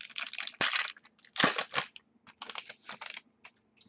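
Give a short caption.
A foil trading-card pack handled and torn open by hand. The wrapper crinkles and crackles.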